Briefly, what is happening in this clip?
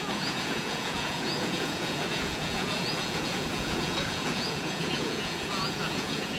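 Steam narrowboat's engine working and its propeller churning the water as the boat moves out of a canal lock, a steady noise starting at once.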